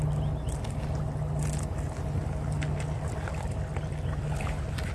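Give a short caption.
A vehicle engine running at a steady idle, a low hum, with scattered faint clicks over it.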